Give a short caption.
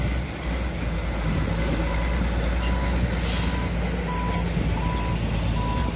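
Heavy dump truck's diesel engine running under load as it tips soil from its raised bed, the engine note swelling and easing.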